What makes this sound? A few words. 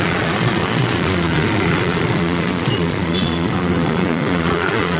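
traffic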